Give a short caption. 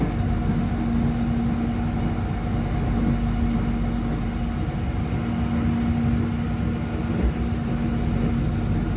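Interior of a moving Railink airport train, an electric multiple unit: the steady running rumble of the carriage with a constant hum underneath.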